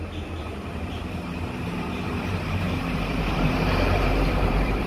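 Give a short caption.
A motor vehicle's engine rumbling past.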